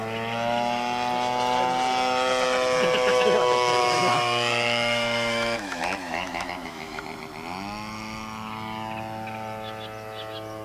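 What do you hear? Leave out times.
Gasoline engine of a radio-controlled model airplane in flight, running at high revs with its propeller buzz.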